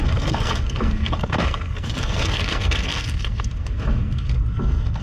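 Rummaging through trash: plastic sheeting, bags and cardboard boxes rustling and crinkling as they are shifted and handled, with irregular clicks and knocks.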